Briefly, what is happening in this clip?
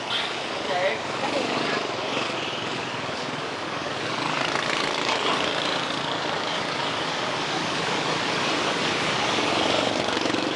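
Busy street ambience: a steady run of motorbike engines passing close by, with voices of people talking in the background.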